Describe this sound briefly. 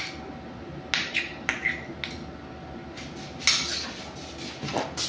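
Metal ladle clicking and tapping against baking pans as cake batter is ladled into cupcake liners: light, scattered clicks over a faint steady hum.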